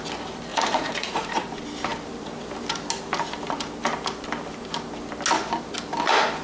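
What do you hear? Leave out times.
Plastic housing parts and wire connectors of an espresso machine being handled and pulled apart: scattered clicks, knocks and rattles.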